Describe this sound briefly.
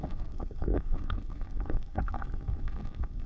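Underwater sound heard through a camera's waterproof housing while a spearfisher hauls in line and handles a speargun: a steady low rumble of moving water with many irregular clicks and knocks.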